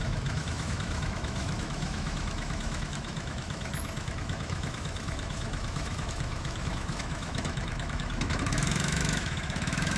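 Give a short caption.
Street traffic noise: motor vehicle and motorbike engines running steadily.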